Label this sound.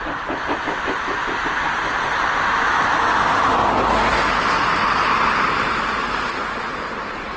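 steam locomotive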